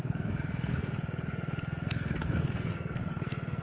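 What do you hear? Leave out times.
Motorcycle engine running steadily at low road speed, heard from on the bike.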